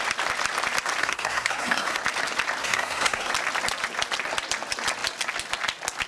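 Audience applauding: many people clapping steadily in a standing ovation.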